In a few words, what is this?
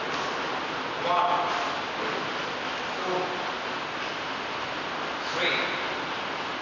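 voice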